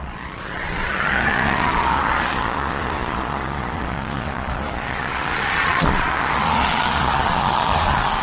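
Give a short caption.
Outdoor wind and background noise around a parked car.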